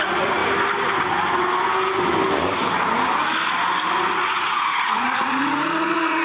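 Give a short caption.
Two drift cars tandem drifting, engines held high in the revs with tyres screeching under a continuous haze of tyre noise.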